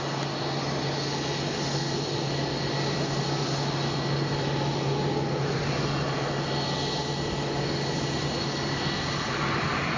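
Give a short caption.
Twin turbojets of a 1965 North American Sabreliner 40 (TP 86) whining steadily at low power.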